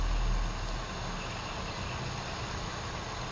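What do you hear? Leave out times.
Small handheld heat gun blowing hot air in a steady whoosh with a low hum, heating a flight controller's STM32 CPU to melt its solder so the chip can be lifted off.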